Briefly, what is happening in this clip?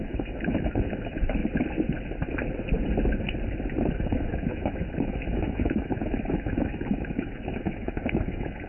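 Steady rain falling on a lake surface: a dense, irregular patter of many small drops plinking into the water.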